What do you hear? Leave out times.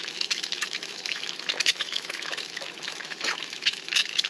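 Two eggs frying in hot oil in a pan on a camp stove, crackling and spitting.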